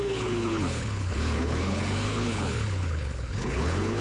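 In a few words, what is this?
motorcycle engine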